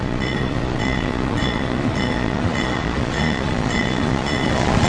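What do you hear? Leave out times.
Diesel locomotive's multi-note air horn sounding the grade-crossing signal, long, long, short, long, as it passes. Steady rumble of the locomotive and train runs underneath. After the last blast, freight cars roll by with a clickety-clack.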